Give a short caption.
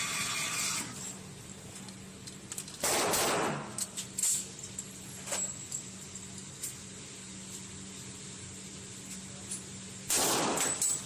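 .40-calibre Taurus pistol firing single shots, echoing in an indoor concrete range.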